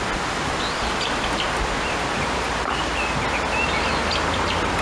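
Outdoor ambience: a steady rustling hiss with faint bird chirps scattered through, and one louder short chirp about two and a half seconds in.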